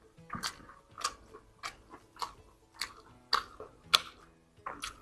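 A person chewing fried chicken drumstick meat close to the microphone: wet, smacking chews at a fairly even rhythm, nearly two a second.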